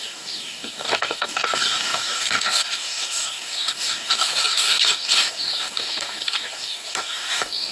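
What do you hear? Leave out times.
Small birds singing all through: a dense, continuous twittering of quick high chirps. Scattered sharp clicks and knocks sound over it.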